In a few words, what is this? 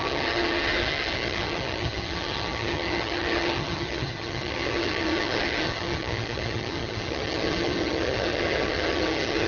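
jet engine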